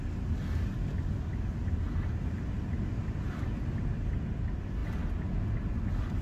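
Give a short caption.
Car driving on town streets.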